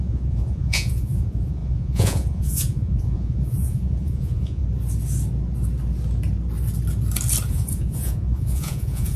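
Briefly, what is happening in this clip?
Rustling, scratching and a few sharp clicks of artificial floral picks and their wire stems being handled and pushed into a grapevine wreath, over a steady low hum.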